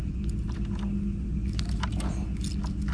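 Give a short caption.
A hand ratchet screwdriver with a Torx bit clicking in scattered, sharp ticks as it backs out the license-plate bracket screws, over a steady low rumble.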